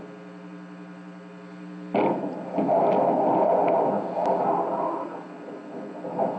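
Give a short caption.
A steady hum.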